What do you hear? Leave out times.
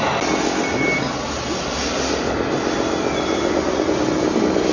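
Reversing beeper of a model RC truck's sound module.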